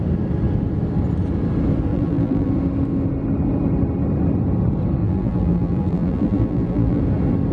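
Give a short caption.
Airbus A319 cabin noise on approach: the jet engines and rushing air running steadily, with a constant low hum.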